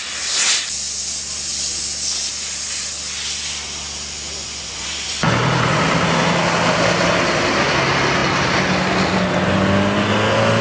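A push broom sweeps debris across asphalt in a few scraping strokes over a steady hiss. About halfway through a heavy lorry's diesel engine takes over with a steady low drone that rises slightly in pitch near the end.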